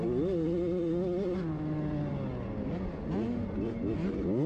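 Two-stroke engine of a 65cc motocross bike heard up close on board, its revs rising and falling as the rider works the throttle over the dirt track. Near the end the revs climb sharply.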